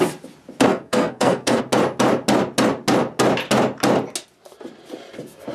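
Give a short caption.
Galvanized double-wall vent pipe being banged down onto the crimped collar of a sheet-metal wall vent hood.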